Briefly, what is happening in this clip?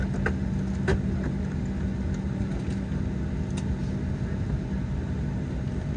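Steady hum inside the cabin of a parked Boeing 737-800, a constant low tone over a rumble.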